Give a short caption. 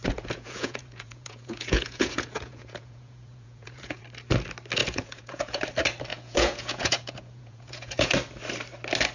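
Plastic clamshell VHS case being handled and turned over on a fabric bedspread: irregular clicks, taps and crackly rustling of plastic and cloth.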